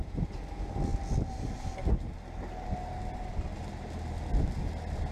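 Fishing boat's motor running under way, with gusty wind buffeting the microphone in irregular low thumps.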